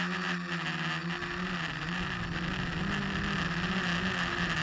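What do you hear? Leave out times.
SK450 quadcopter's brushless motors and propellers buzzing, heard from a camera mounted on the frame. The pitch wavers as the motors speed up and slow down.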